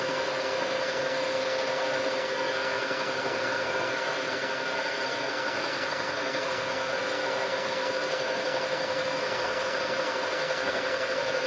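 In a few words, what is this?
milling machine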